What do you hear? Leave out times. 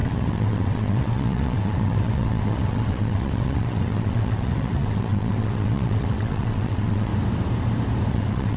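Natural gas compressor station running: a loud, steady low hum from its compressor machinery, with a faint thin whine above it.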